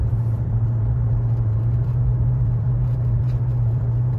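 In-cabin drone of a 2012 Chevrolet Avalanche's V8 and drivetrain under way, a steady low hum. This is the low-speed range where the truck shudders and cuts out like running out of fuel, which the owner takes for a failing torque converter.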